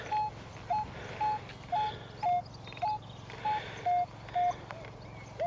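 Minelab Equinox 800 metal detector beeping about twice a second as its coil sweeps back and forth over a buried target, short tones, some a little lower in pitch than the others. The repeated beeps signal a target reading 18 to 19 on the display.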